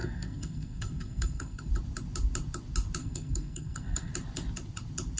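Manual microblading pen with a two-row needle tapping lip pigment into the surface in quick, light, even clicks, about five or six a second. This is the characteristic sound of manual dot shading by hand, the same sound expected on a client's lips or brows.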